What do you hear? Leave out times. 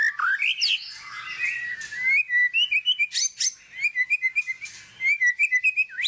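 White-rumped shama (murai batu) singing loudly and without a break: a fast, varied run of whistles, chirps and trills.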